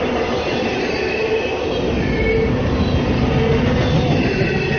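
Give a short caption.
Double-stack intermodal freight train's well cars rolling past, steel wheels rumbling on the rails with intermittent squealing at several pitches.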